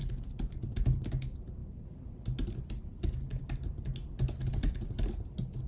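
Typing on a computer keyboard: quick runs of key clicks, with a short pause about one and a half seconds in.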